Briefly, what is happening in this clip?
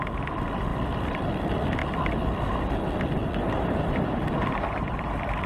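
Steady wind buffeting on a moving ride-mounted camera, over the rumble and rattle of tyres on a rough dirt and gravel track.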